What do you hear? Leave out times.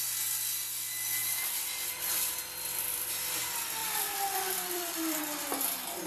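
Table saw running as a block of wood is crosscut on a sliding sled.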